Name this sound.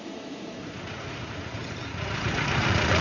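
vehicle engine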